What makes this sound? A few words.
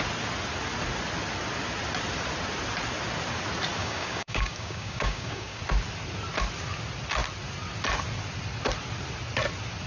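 hoe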